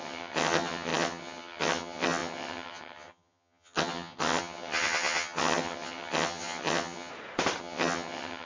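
Repeated bursts of automatic gunfire, broken by a short silent gap about three seconds in before firing resumes.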